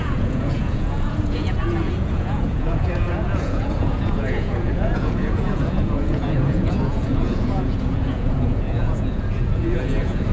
Barcelona: Plaza George Orwell
Recorded at Plaza George Orwell in Barcelona, a square famous for its surveillance cameras. It seems a joke, but its real.